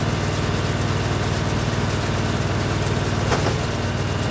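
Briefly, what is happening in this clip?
Tractor engine running steadily while driving a small square baler through the PTO.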